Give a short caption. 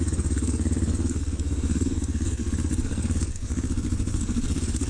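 Kawasaki KLE500 parallel-twin engine running steadily as the motorcycle rides over a wet, rocky trail.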